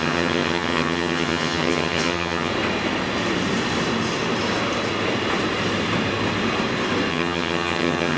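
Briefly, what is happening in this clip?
Container flat wagons of a long intermodal freight train rolling past, a steady rolling noise of wheels on rails with a few sharp clicks from the wheels over rail joints.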